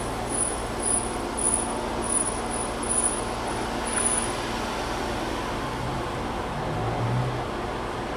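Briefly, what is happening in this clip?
Steady road traffic noise.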